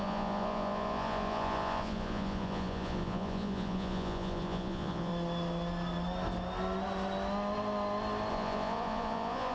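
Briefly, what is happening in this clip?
Turbocharged 4G15 four-cylinder engine of a Mitsubishi Colt Ralliart race car, heard from inside the cabin. It runs hard at full throttle under boost in third gear, its pitch rising and dipping slightly.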